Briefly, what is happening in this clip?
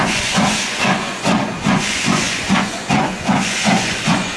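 Steam locomotive starting a train: a sudden loud hiss of steam.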